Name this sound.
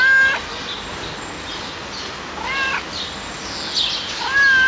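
cat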